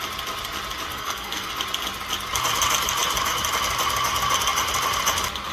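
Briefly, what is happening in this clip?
Bassett-Lowke Enterprise live-steam model locomotive running on a test stand: a steady hiss of steam over the running gear, cut into several pieces.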